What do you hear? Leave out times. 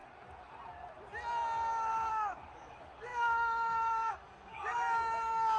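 A man close by yelling five long, held shouts of joy at a goal, over a stadium crowd cheering.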